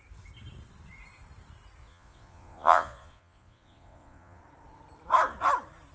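Small pug-type dog giving three short barks: one about two and a half seconds in, then a quick double bark near the end. They are wary warning barks at an unfamiliar object.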